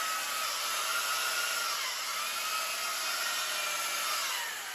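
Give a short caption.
Electric chainsaw cutting into a block of ice.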